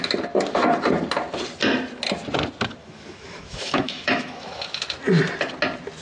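Open-end wrench clinking and scraping against the rust-seized upper shock-mount nut of a 3rd-gen Toyota 4Runner, in short, irregular strokes as the wrench is worked and repositioned. It is slow going.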